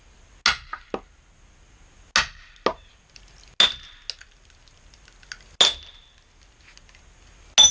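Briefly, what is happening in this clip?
Sledgehammer striking a steel splitting wedge driven into a hickory log.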